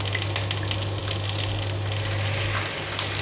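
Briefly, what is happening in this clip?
Teriyaki sauce thinned with water sizzling and beginning to bubble in a hot nonstick pan as a silicone spatula stirs it, a steady hiss full of fine crackles.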